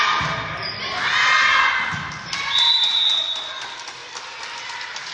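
Volleyball ball thumps, then players and spectators shouting and cheering as the point is won, and one steady whistle blast of under a second about three seconds in, the referee ending the rally.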